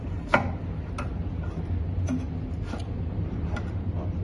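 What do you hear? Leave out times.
Scattered small clicks and light knocks of metal parts as a fat-tyre scooter's front wheel is fitted into its fork and the axle end is worked on.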